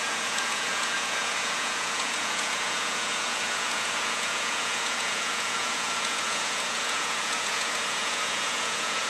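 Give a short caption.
Model trains running on a layout: a steady hiss with faint whining tones that drift slowly up and down in pitch.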